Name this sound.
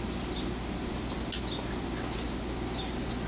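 cricket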